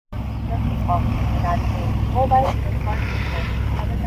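Outdoor background noise: a steady low rumble with faint, short chirping calls scattered over it.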